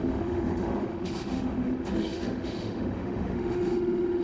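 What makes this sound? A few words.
locomotive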